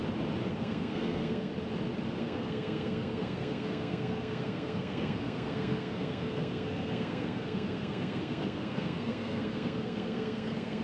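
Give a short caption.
Automatic gantry car wash machinery running with a steady drone, heard from inside the car through the closed windows.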